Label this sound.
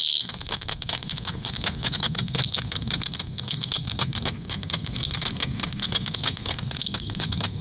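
cicada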